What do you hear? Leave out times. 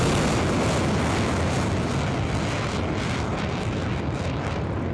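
Ballistic missile's rocket motor at launch from a railway car: a loud continuous rushing blast that slowly fades and turns crackly as the missile climbs away.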